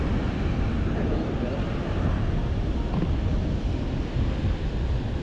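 Wind buffeting the microphone over a steady wash of ocean surf.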